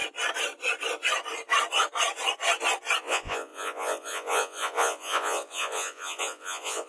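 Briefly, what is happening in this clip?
Flat hand file rasping back and forth over a steel knife blade cut from a tractor disc plough, in quick, even strokes, shaping and smoothing the blade.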